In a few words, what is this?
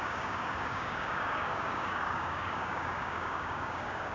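car traffic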